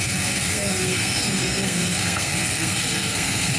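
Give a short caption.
0 gauge model railway shunting engine running slowly with a rake of wagons.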